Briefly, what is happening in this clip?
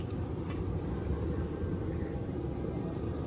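Steady low street rumble with a few light metallic clinks, the sound of cooking utensils at a food stall.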